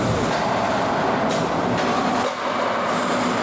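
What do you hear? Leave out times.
Ice hockey play on a rink: a steady scraping rumble of skate blades on the ice, with a few sharp clacks of sticks or puck.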